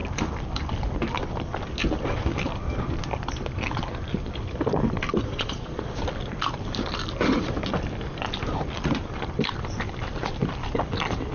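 Two people eating paratha and dum aloo with their hands: irregular chewing and mouth sounds, with scattered soft clicks and taps as the flatbread is torn and fingers scoop potato curry from plates.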